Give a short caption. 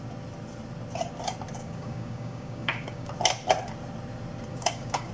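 Metal cover plate and case parts of an opened patient monitor knocking and clicking as they are fitted by hand: irregular light clicks and clatters, a few at a time, over a steady faint hum.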